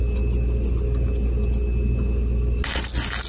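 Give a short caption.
Dry crumb topping being crushed and sprinkled over a baking dish of cheesy pasta: crackly crunching and crinkling over a steady low hum.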